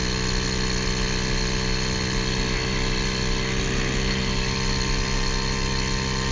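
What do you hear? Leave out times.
1981 Honda ATC70 mini three-wheeler fitted with a 125cc single-cylinder four-stroke pit bike engine, running steadily at cruising speed with its pitch holding nearly constant.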